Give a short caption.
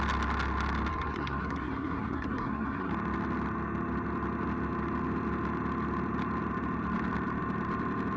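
Engine of a road vehicle running while driving.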